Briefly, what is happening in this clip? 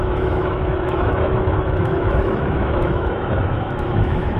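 Motorcycle engine running steadily while riding, mixed with wind noise on the camera's microphone.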